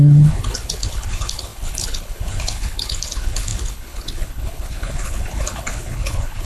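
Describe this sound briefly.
Computer keyboard and mouse clicks, irregular light taps and clicks.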